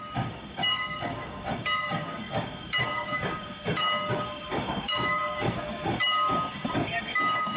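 Canadian National 89 steam locomotive drifting into the station. Its bell rings about once a second over a steady hiss of steam and soft pulsing from the engine.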